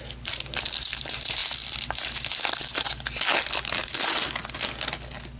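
Trading-card pack wrapper being torn open and crinkled by hand: a dense, crackling run of rustles and tears lasting several seconds, with a short lull partway through, easing off near the end.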